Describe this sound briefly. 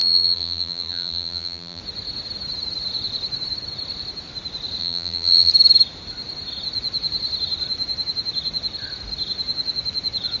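Crickets chirping.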